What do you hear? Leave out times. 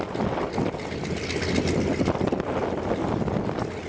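Antonov An-2's nine-cylinder Shvetsov ASh-62 radial engine idling steadily, its propeller turning.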